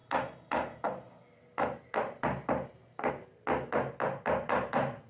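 A round metal cake tin full of batter being knocked down on a hard surface again and again, about three sharp knocks a second, to bring air bubbles out of the batter before baking.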